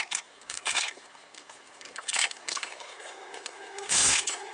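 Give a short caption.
Scattered metallic clinks, clicks and rattles of hand tools and parts being handled during work on a small go-kart engine, which is not running.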